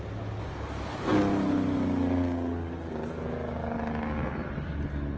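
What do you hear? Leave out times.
Semi truck's engine brake firing as it runs past on the track.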